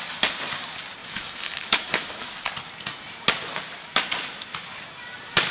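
Aerial firework shells bursting, a string of sharp bangs at irregular intervals, roughly two a second, with the loudest bang near the end.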